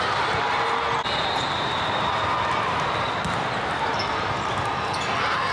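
Volleyball rally in a vast tournament hall: a steady, echoing din of many courts in play, with ball hits and short squeaks of court shoes. One sharp ball contact stands out about three and a half seconds in.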